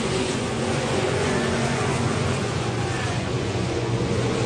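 Several race car engines running on the track at once, a steady blend of overlapping engine notes.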